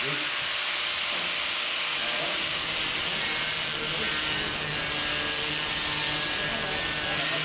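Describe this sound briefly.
Angle grinder grinding down a welded seam on a sheet-steel car body panel.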